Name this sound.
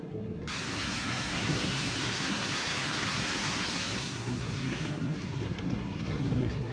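water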